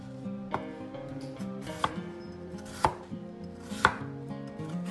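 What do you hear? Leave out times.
Kitchen knife chopping peeled raw potatoes on a wooden cutting board.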